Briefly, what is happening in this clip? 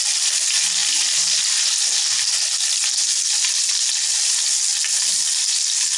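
Butter melting and sizzling in hot refined oil in a kadhai, a steady hiss, as it is stirred with a flat metal spatula.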